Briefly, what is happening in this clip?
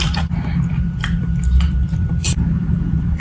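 Close-up chewing and wet mouth sounds of someone eating bulalo, a beef shank and bone-marrow soup, with many small scattered clicks.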